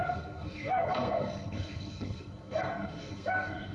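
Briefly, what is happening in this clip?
A dog barking, five short barks spread through the last two thirds, over the light scraping of a wooden spatula stirring dry-roasting semolina in a pan.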